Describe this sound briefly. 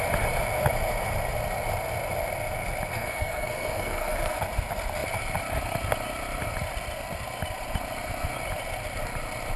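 Motorcycle engine running as the bike is ridden along a gravel road, a steady rumble under a haze of noise, its pitch rising briefly several times as the throttle is opened.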